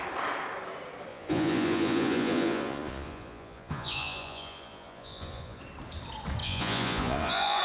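Indoor volleyball rally in a reverberant sports hall: sharp ball hits, players' shoes squeaking on the court floor and players' shouts, with a referee's whistle near the end as the point finishes.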